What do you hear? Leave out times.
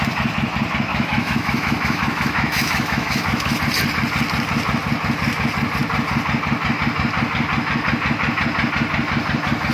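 An engine running steadily at idle, with a fast, even putter that does not change.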